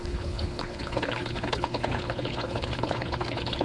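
Recirculating nutrient solution falling from a PVC return pipe into a plastic tote reservoir: a steady trickling splash full of small bubbling pops over a faint steady hum. This is the system's normal return flow, and the splash helps aerate the water.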